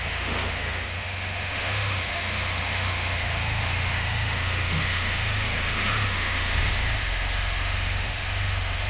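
A 2019 Can-Am Spyder RT Limited's three-cylinder engine running steadily at low revs as the three-wheeler creeps forward into a tight trailer garage, heard from the rider's seat.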